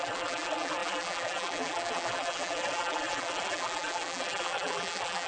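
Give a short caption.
LL-306 (X500) robot vacuum cleaner running: a steady whir from its suction fan and brushes.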